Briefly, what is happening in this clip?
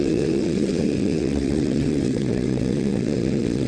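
Yamaha Ténéré 700's 689 cc parallel-twin engine running at low revs, its pitch rising and falling gently with the throttle as the bike is ridden slowly.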